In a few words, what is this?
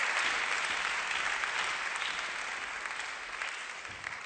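applause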